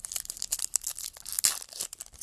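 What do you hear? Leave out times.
A stack of 2012 Topps Archives baseball cards being handled and flipped through.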